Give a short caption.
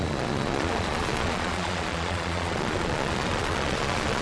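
F450 quadcopter's electric motors and propellers buzzing loud and close, their pitch stepping up and down as the throttle changes.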